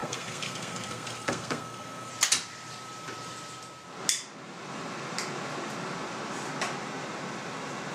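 Indoor room noise with a thin steady whine that stops about three and a half seconds in, broken by several sharp clicks and taps. The loudest are a double click about two seconds in and a single sharp click just after the whine stops.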